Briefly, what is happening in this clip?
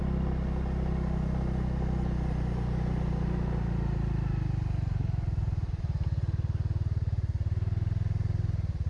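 Motorcycle engine running steadily while under way.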